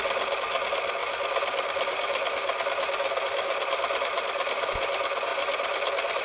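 Super 8 film projector running with a steady, rapid mechanical clatter.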